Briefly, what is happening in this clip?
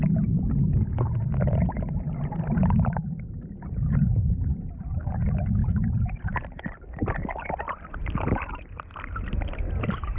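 Muffled underwater water noise around a submerged camera: a heavy low rumble with gurgling and sloshing that swells and dips unevenly.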